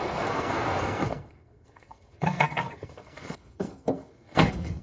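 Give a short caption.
Plastic storage totes and bags being slid across and set down in a pickup truck bed.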